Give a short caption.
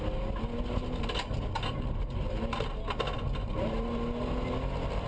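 Toyota pickup rally truck's engine running hard, heard from inside the cab on a gravel stage, its revs rising and falling. Sharp knocks from the rough road and stones come through the body.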